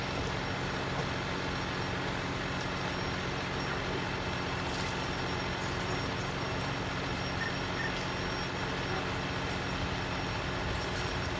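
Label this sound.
fire engine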